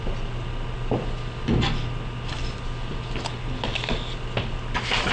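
Scattered light clicks and taps, a few to a second, over a steady low hum.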